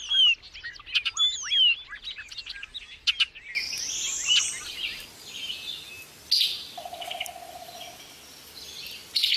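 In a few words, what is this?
songbird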